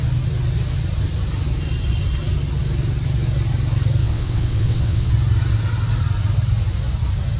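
Steady high-pitched insect chorus, with a low steady rumble underneath and a couple of faint short chirps.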